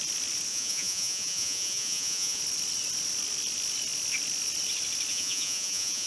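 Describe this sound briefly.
Steady, high-pitched insect chorus droning without a break.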